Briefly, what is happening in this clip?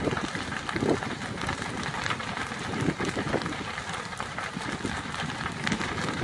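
Large building fire burning steadily, a dense run of small cracks and pops over a constant rushing noise.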